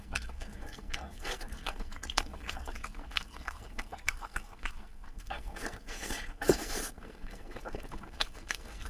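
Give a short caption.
Close-miked chewing of sheep's head meat, with dense, irregular mouth clicks and smacks, and tearing as gloved hands pull the meat apart.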